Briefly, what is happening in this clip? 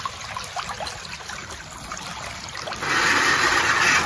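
Shallow rocky creek water running and splashing around a scale RC crawler truck wading through it.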